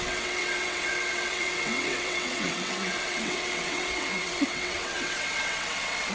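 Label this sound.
vacuum cleaner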